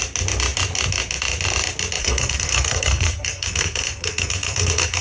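Radio Flyer Classic Walker Wagon rolling on a wooden floor as it is pushed, its wheels making a fast, even clicking rattle of about eight to ten clicks a second over a low rumble.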